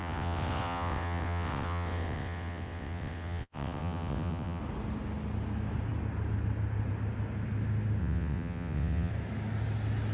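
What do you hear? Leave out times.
Steady road traffic noise with a low, steady engine drone underneath, broken by two brief dropouts.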